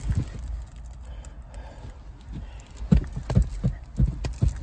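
A small clear plastic bag with a vinyl figurine inside rustling and crinkling as it is handled, with a run of short, soft knocks and taps as the figure and bag are turned over in the hands.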